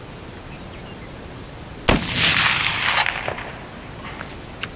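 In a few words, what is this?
rifle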